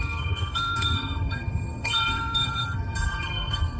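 Wind chimes ringing in storm wind, several pitches struck irregularly and ringing on, with a burst of strikes about two seconds in. Under them is a low rumble of wind.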